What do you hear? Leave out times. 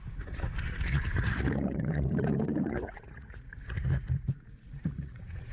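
A diver enters the sea from a dive boat.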